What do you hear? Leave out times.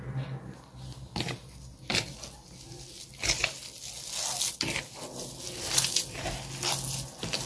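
A bare hand kneading and squeezing a soft potato mixture with grated carrot and chopped herbs in a bowl: irregular squishing and soft smacking sounds.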